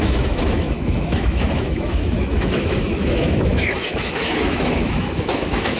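Hurried running footsteps and the jostling of a phone microphone carried at a run: a steady low rumble with irregular knocks.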